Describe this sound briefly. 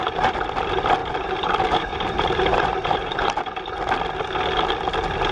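Bullitt cargo bike rolling over a bumpy forest dirt trail: the frame and front cargo box rattle and knock continuously under a steady droning hum, picked up by a camera mounted on the bike.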